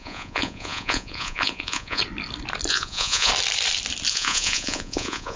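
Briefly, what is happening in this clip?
Close-miked biting and chewing of a dark-chocolate-glazed cronut, the flaky layered pastry crunching and crackling under the teeth.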